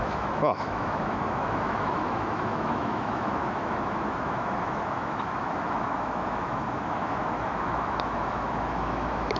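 Steady outdoor background noise, an even hiss like distant traffic, with no clear events; one brief short sound about half a second in.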